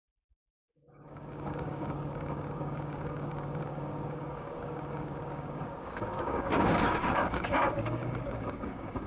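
Car running noise heard from inside the cabin, with a steady low hum, then a loud collision impact about six and a half seconds in and a second smaller bang a second later: a car crash involving the red sedan just ahead, which ends up with its rear smashed.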